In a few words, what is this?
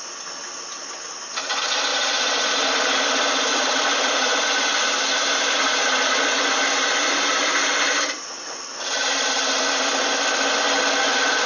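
wood lathe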